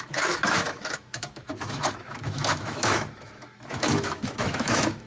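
Metal tool chest drawers sliding open and shut, with tools clattering and scraping inside them as someone rummages through them, in several bursts.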